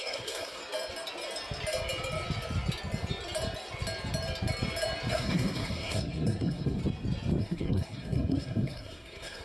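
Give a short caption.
Many sheep bells clanking together as a large flock moves across the pasture, a dense, continuous jangle.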